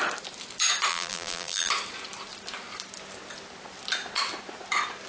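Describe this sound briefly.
A metal spoon stirring and scraping crushed garlic and honey in a small ceramic bowl: irregular clinks and scrapes against the bowl.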